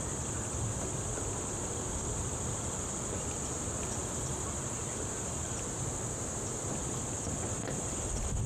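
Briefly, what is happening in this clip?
Steady high-pitched insect chorus droning without a break.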